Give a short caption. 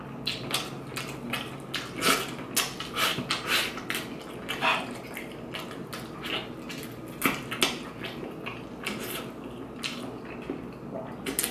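Close-up eating sounds: wet lip smacks, sucking and chewing as a man bites and pulls apart stewed chicken with his fingers.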